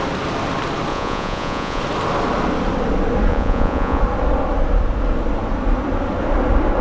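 Outdoor street ambience: a steady hiss of water and distant traffic, joined by a strong low rumble from about two and a half seconds in. It cuts off suddenly near the end.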